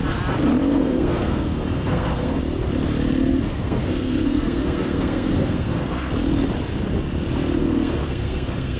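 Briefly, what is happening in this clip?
KTM EXC 250 F four-stroke single-cylinder enduro engine running hard under load, its revs rising and falling continuously as the bike is ridden offroad.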